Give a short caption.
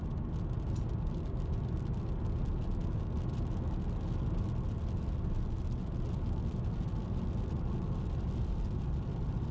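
Hyundai Veloster Turbo being driven: a steady, low road and engine noise that holds an even level throughout.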